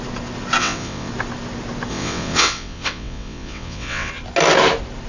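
Plastic toy accessories being handled and set down on a wooden tabletop: one sharp click about halfway through, a few lighter clicks and a brief rustle of plastic near the end.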